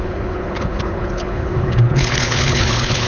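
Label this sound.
angle grinder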